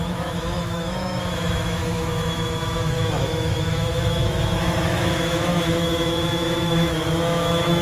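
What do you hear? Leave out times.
DJI Phantom 3 Standard quadcopter flying with its stock plastic propellers, the motors and props giving a steady whine of several tones that grows slightly louder.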